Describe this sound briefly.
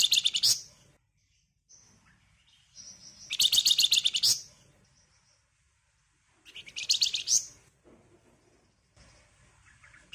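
Javan fulvetta (flamboyan) singing: a few short high chirps, a quick run of five falling whistled notes.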